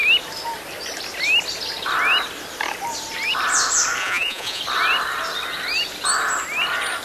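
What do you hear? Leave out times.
Wildlife ambience of animal calls, with birds among them.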